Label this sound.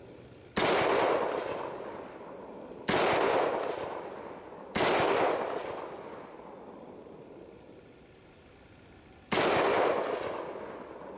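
rifle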